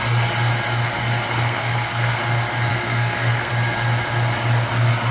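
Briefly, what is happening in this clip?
DIY magnetron sputtering rig running under vacuum.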